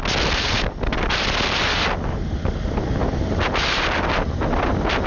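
Wind buffeting the microphone of a camera riding on a motorcycle at road speed. It is a loud, gusty rush that eases for about a second some two seconds in.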